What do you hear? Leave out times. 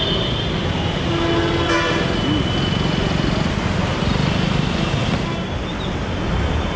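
Street traffic noise, with vehicle horns honking a few times.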